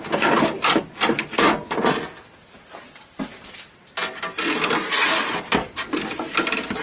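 Steel handsaw blades being slid into a wooden saw till and knocking against the pine rails: a quick run of knocks and clatters at first, a longer scraping slide around the middle, then a few more knocks.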